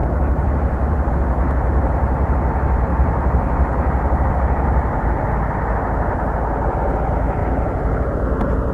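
Diesel engine of a truck-mounted crane running steadily with a low rumble, easing slightly about halfway through.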